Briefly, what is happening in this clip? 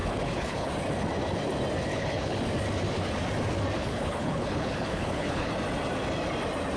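Freight train cars, tank cars, boxcars and autoracks, rolling past: a steady rumble of steel wheels on rail with a repeating clickety-clack as the wheels pass over rail joints.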